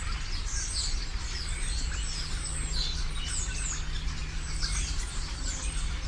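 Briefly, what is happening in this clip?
A flock of small birds chirping and twittering together in a dense, continuous chorus of quick, high, down-slurred notes, over a low steady rumble.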